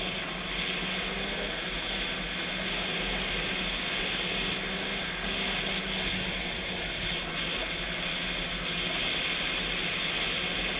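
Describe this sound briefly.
Snowmobile engine and track running at a steady cruise, heard from on board: an even drone that holds its pitch, with a constant hiss over it.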